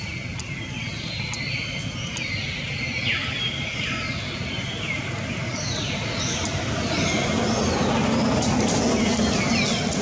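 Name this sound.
bird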